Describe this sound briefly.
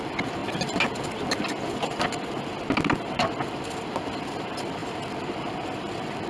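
Irregular wooden knocks and clatter as wedges are set against a piano soundboard's ribs to clamp them while the glue dries. The knocks come singly and in short clusters, with gaps between them.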